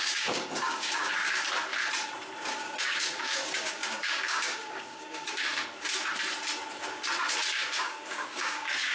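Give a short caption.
Irregular clattering and scraping of work sounds over a steady hum.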